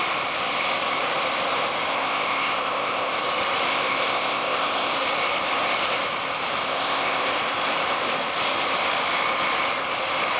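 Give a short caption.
Light turbine helicopter's engine running steadily on the ground: a constant whine over a rushing noise.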